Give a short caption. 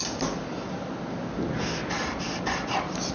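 Drafting tools handled on pattern paper.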